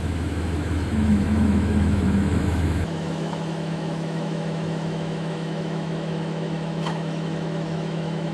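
Steady mechanical hum with low tones, its pitch stepping up abruptly a little over two and a half seconds in.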